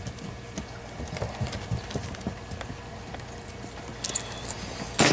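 Cats' paws padding and thumping on carpet as they scamper and pounce, light scattered taps through the first half. Near the end comes one sudden loud scuffle or thump lasting a fraction of a second.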